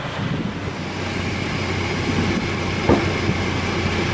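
Steady motor-vehicle running noise with a faint high whine, and one sharp knock about three seconds in.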